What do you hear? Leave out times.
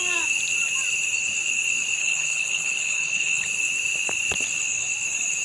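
Crickets and other night insects trilling in a steady, high, unbroken chorus.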